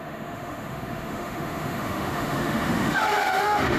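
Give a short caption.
Siemens Vectron electric locomotive hauling an express passenger train through a station: the rumble grows as it approaches.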